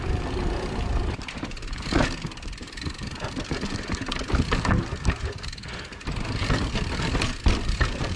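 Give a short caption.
Mountain bike riding over rough trail: tyre noise on dirt and rock with frequent rattles and knocks from the bike, in uneven surges.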